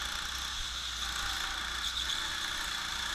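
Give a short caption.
Go-kart engine running at speed as the kart laps the track, heard from onboard, its level rising and falling through the lap.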